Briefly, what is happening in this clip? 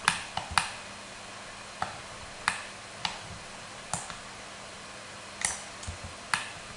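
Computer keyboard keys and mouse buttons clicking.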